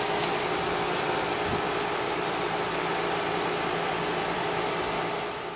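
Rheem RANL049JAZ 4-ton, 13 SEER air-conditioner condensing unit running steadily: the condenser fan's airflow with a steady compressor hum under it, nice and quiet, charged to about 10 degrees subcooling. The sound fades out at the very end.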